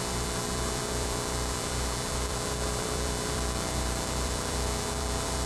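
Low electrical hum that pulses about twice a second, with thin steady tones and faint hiss from the audio line, at low level.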